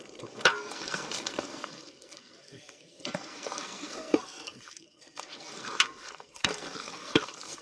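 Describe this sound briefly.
A wooden stick stirring and scraping meat in a steaming aluminium pot.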